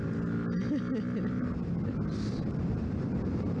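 Yamaha MT-125's single-cylinder four-stroke engine running under way. It is steady at first, then wind rushing over the helmet-mounted microphone covers it for the rest of the time.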